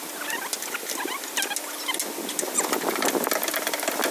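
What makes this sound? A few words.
footsteps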